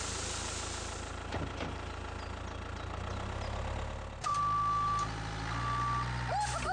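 A tractor engine running steadily, with a hiss of granules pouring off a tipping trailer for the first second or so. About four and a half seconds in a steady high beep sets in, breaks off briefly and returns, and a few short warbling tones follow near the end.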